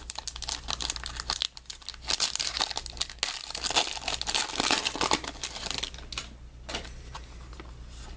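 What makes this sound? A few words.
packaging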